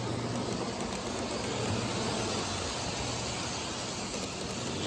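Steady hissing din with a faint low hum, from O gauge model trains running on a layout.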